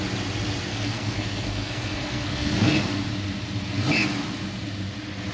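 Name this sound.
car engine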